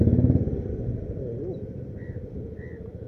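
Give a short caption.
Motorcycle engine running while the bike is ridden.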